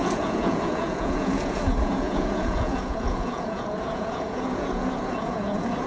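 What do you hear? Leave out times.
A single sharp knock.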